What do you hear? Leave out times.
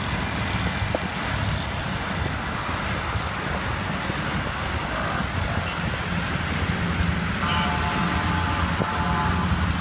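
Steady low wind rumble on the microphone beside the railway tracks.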